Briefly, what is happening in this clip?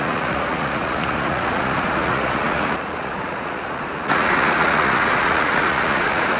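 Rushing water of a rocky creek running over boulders and small rapids: a steady hiss that jumps abruptly in level several times.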